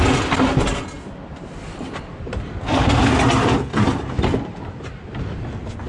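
Old Dometic three-way fridge scraping as it is dragged out of its cabinet. There are two rough scrapes, each about a second and a half long, one at the start and one about two and a half seconds in.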